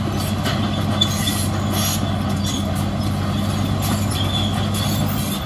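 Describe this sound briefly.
Crawler bulldozer working: its diesel engine drones steadily, its note shifting a few times as the load changes, over continuous squealing and clattering from the steel tracks.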